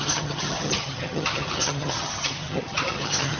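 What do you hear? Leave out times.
Full-auto nylon zipper gapping, stripping and two-way welding machine running: a fast, regular clacking as its tooling cycles on the zipper tape, over a low hum that pulses in step.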